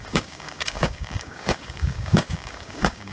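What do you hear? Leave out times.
Open hand striking hard from the shoulder onto a shovel blade laid on a snow column.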